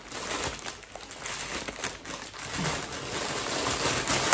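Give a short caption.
Plastic packaging bag crinkling and rustling as it is handled and opened, in uneven bursts.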